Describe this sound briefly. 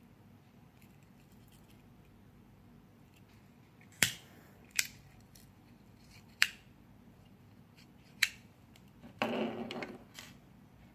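Metal folding-knife gas lighter being handled.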